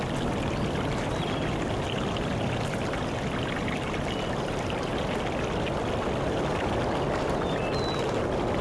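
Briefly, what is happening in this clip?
Garden stream or small cascade running into a pond.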